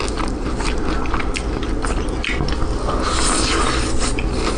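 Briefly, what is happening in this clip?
Close-miked biting, crunching and chewing of a crispy taco shell, in irregular crackles throughout.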